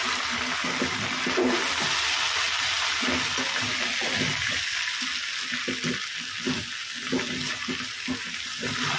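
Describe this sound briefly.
Thin-cut potatoes sizzling in mustard oil in a heavy-bottomed kadhai, with a metal spatula scraping and knocking against the pan as they are stirred.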